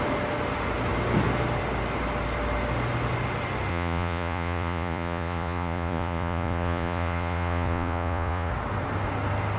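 Steady low rumble and hiss of background noise, with a faint tap about a second in.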